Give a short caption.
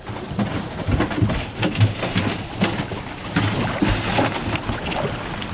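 Water rushing and splashing around a camera held in the water, with scattered knocks and thumps, as a hooked lingcod on a swimbait jig is reeled up to the surface and lifted out beside the boat.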